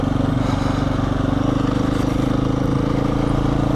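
Beta 500 RR-S dual-sport motorcycle's single-cylinder four-stroke engine running steadily at an even pitch.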